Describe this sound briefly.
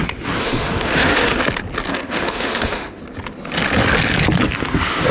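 Fishing gear being handled on a kayak while a bottle of fish scent attractant is fetched: irregular plastic rustling, scraping and clicks.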